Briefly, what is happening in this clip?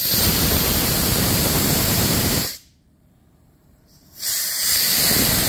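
Live steam blasting out of a fire-tube boiler's half-inch engine-outlet ball valve as it is opened.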